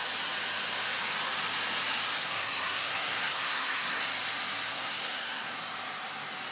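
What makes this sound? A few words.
rain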